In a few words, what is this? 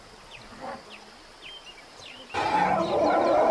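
elephant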